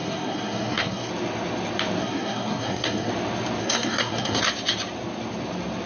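Small kitchen knife clicking against a ceramic plate as it cuts through a set, chilled milk pudding: four light clicks about a second apart, then a quick cluster of clicks and scrapes midway, over a steady background hum.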